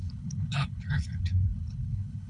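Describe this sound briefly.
Low, uneven road and engine rumble of a car being driven in town traffic, heard from inside the cabin, with a few short sharp clicks.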